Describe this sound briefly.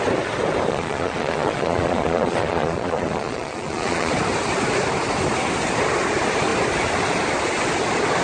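Steady rushing of wind on the microphone mixed with waves and water, as heard aboard a sailing yacht.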